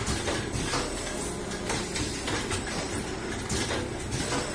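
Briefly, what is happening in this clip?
KTK automatic screen printing machine running: a steady mechanical hum with repeated short clacks at irregular intervals and a faint high whine that comes and goes.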